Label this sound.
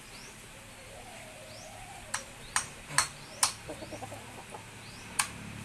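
hand tools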